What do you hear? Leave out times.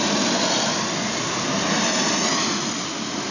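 Single-deck bus pulling away and receding.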